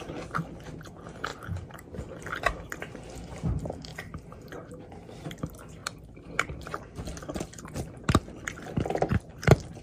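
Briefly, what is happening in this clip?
A person chewing mouthfuls of salad close to the microphone: irregular wet mouth clicks and crunches.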